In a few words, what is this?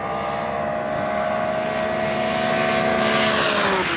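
race car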